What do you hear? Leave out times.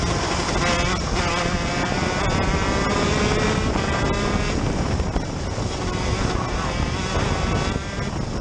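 Birel six-speed shifter kart's two-stroke engine at racing speed, heard close on board. The engine note climbs in two long pulls, each ending in a sudden drop, and keeps rising and falling as the kart accelerates and slows through the corners.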